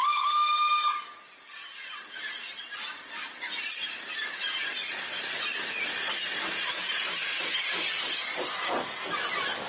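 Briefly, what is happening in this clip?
Steam locomotive hauling coaches past, its exhaust beating in short chuffs that grow louder as it comes closer.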